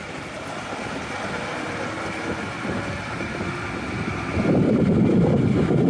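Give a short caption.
Kubota tractor's diesel engine running steadily as it pulls a disc plow through wet mud, with wind buffeting the microphone.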